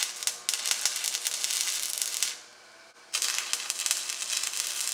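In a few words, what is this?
welding arc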